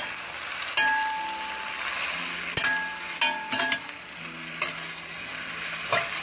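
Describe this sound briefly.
Boiled lamb pieces with onion sizzling as they are sautéed in a stainless steel pan, with a steady frying hiss. A metal spoon stirs and scrapes through the meat, making irregular metallic clinks, some of which set the pan ringing briefly.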